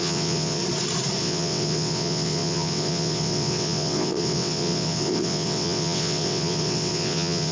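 Steady high buzzing of an insect chorus in forest, with a few faint short clicks near the start and around the middle.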